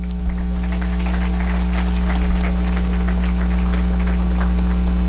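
Steady electrical mains hum with its overtones, with faint scattered clicks and taps over it from about half a second to four and a half seconds in.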